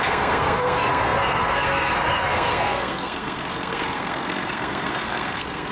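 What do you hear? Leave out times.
Outdoor ambience: a steady bed of background noise with faint, scattered bird chirps.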